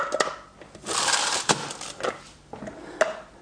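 Clicks and knocks from a plastic peanut butter container being handled, with a louder crackling rustle about a second in.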